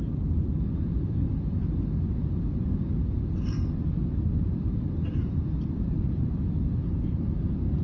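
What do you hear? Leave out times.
Steady low drone of an Airbus A320-family airliner's jet engines and airflow, heard from inside the cabin during the climb after takeoff.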